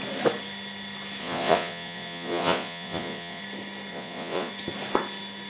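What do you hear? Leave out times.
A steady motor hum with a high whine runs throughout.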